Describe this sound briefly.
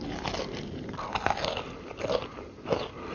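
Close-miked eating of crispy fried chicken drumsticks: irregular crunching bites into the coating, mixed with chewing.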